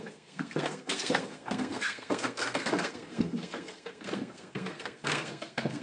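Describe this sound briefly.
Footsteps going down wooden stairs.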